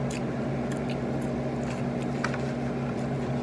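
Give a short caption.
A person chewing and biting chicken nuggets, with scattered small mouth clicks, over a steady low hum.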